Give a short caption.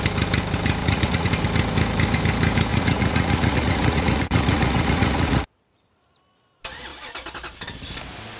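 Engine sound.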